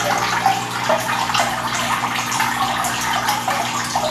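Aquarium water trickling and bubbling, with small irregular splashes over a low, steady hum.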